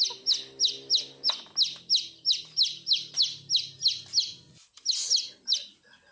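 A bird calling a rapid string of sharp, high, falling chirps, about three or four a second for some five seconds, then two more chirps near the end.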